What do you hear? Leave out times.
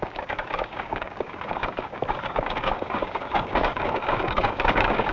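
Horse and wooden cart moving off.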